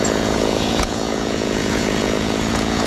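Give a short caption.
A small engine running steadily at high speed, holding one pitch.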